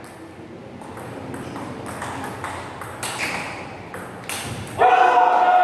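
Table tennis rally: the ball clicking sharply off the bats and the table, about two or three hits a second. About five seconds in, a loud held shout cuts in as the point ends.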